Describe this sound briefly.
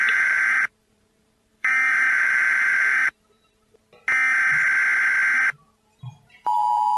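Emergency Alert System broadcast.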